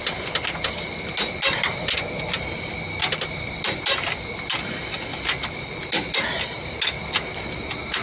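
A click-type torque wrench, set to 70 ft-lb, breaking over on already-tightened rocker shaft bolts, with ratchet clicks as it is swung back. The sharp clicks come irregularly, some in quick pairs, about two or three a second.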